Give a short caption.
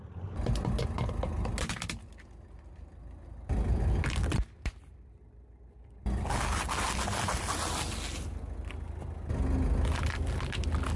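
A car tyre rolling slowly over and crushing small objects on pavement, in a run of separate takes: many sharp cracks and crunches over a low steady rumble from the car, with abrupt changes from one take to the next.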